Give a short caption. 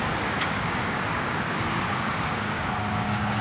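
Steady road traffic noise.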